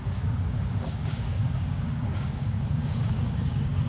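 A steady low engine rumble, with faint scattered ticks above it.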